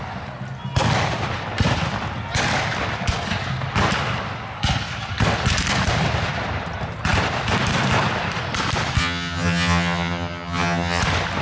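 Black-powder gunfire from a re-enactment battle: an irregular string of shots, often one or two a second and sometimes overlapping, each echoing briefly.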